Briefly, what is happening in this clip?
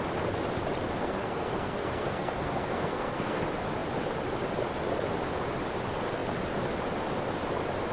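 Shallow mountain creek rushing over rocks in small rapids: a steady, even wash of water.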